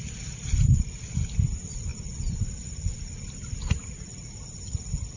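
Steady high-pitched insect chorus, with low dull thumps about half a second in and again near the end, and a single sharp click about three and a half seconds in.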